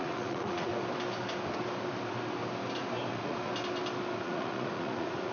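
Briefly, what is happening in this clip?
A steady machine hum holding one constant pitch, with a few sharp knocks.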